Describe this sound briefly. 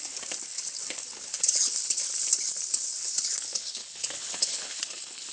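Sliced onions frying in hot oil in a pan.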